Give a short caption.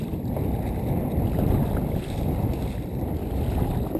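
Strong gusting wind buffeting the GoPro's microphone in a loud, low rumble that swells and eases, over choppy river waves slapping and splashing against a plastic kayak's hull.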